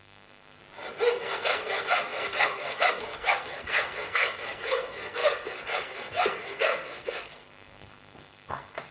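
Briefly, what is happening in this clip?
Hand-held butcher's bone saw cutting through the thick neck of a ram carcass.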